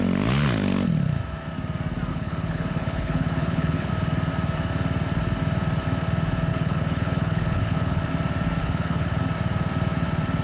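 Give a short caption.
Off-road race motorcycle engines.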